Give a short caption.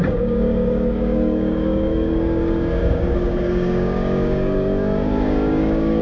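A 1991 Holden VN Commodore Group A touring car's 5.0-litre V8, heard from inside the cabin under racing load.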